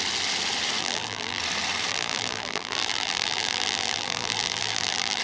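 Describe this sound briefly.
Several race car engines running together, a steady dense din with no single engine standing out.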